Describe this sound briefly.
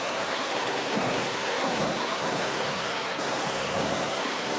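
Massed machine-gun fire from many guns shooting at once, a continuous rattle of overlapping bursts with no pause.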